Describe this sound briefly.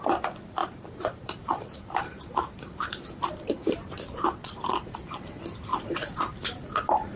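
Close-miked biting and chewing of baked clay discs (edible clay, 'Punjab ki mitti'): a steady, irregular run of sharp crunches, with a few louder bites among them.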